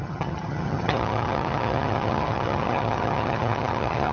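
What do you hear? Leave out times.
A heavy engine running with a low rumble, as of a crane hoisting a net of bales, with scattered knocks and clicks.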